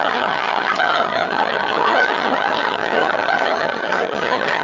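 Comedy-club audience laughing at a punchline, with a few sharp clicks among the laughter.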